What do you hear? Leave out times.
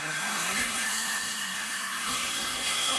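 Small gasoline two-stroke engine of a 1/5-scale RC dragster idling.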